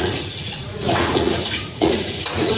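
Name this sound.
wok and ladle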